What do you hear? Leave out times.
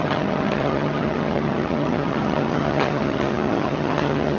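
Croatian electric locomotive hauling passenger coaches slowly past: a steady train rumble with scattered clicks of wheels over the rail joints.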